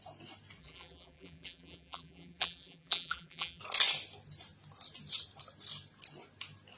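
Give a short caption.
Crunching and chewing of crisp fried papadam bitten off by mouth, the loudest crunch at the first bite.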